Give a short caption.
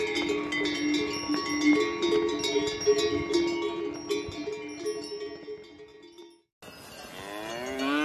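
Many bells on a caravan of pack yaks clanking and ringing as the animals walk, slowly fading out.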